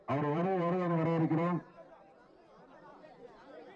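A man's voice announcing into a microphone, one long drawn-out call lasting about a second and a half, followed by faint crowd chatter.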